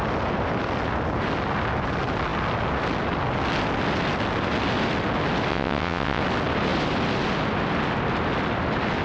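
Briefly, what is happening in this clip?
Loud, steady wind noise on a bike-mounted camera's microphone while a Honda CRF450RL dual-sport dirt bike rides along a gravel road, with the bike's engine running underneath.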